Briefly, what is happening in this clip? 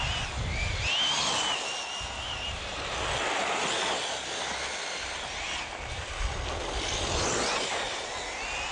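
Brushless electric motor of an Arrma Fireteam 1/7 RC truck, a Hobbywing 4082 2000 kV, whining as the truck runs at high speed on a tall 25-tooth pinion.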